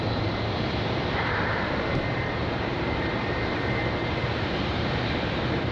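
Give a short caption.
Airbus A320neo airliner coming in to land, its Pratt & Whitney geared turbofan engines making a loud, steady jet noise.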